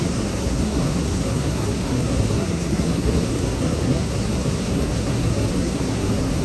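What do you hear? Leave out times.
Water discharging through open dam spillway gates, a steady, deep rush of churning white water.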